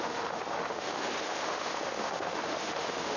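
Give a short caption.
Steady wind rushing over the microphone aboard a tall sailing ship, over a wash of water.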